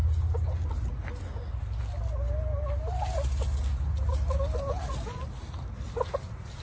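Young laying hens calling softly: two low, wavering calls in the middle, then a few short clucks near the end, over a low rumble.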